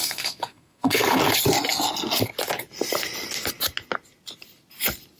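Plastic lure packaging crinkling and rustling as a bag of soft-plastic baits is handled and lifted out of a cardboard box. It is loudest for about a second near the start, then comes in a scatter of faint crackles.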